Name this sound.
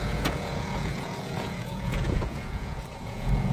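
motor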